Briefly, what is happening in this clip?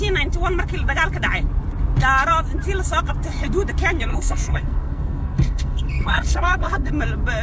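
A woman talking at length inside a car, over a steady low rumble of engine and road noise.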